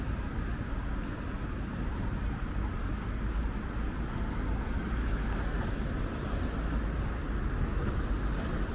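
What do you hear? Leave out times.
City street ambience of traffic.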